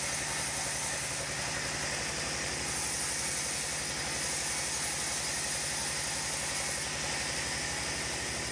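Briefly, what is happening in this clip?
Large sawmill band saw running steadily while a log is fed through its blade.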